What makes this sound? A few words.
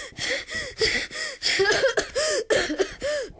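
panting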